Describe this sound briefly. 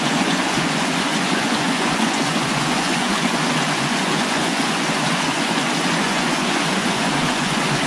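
Mountain stream rushing steadily, an even hiss of running water.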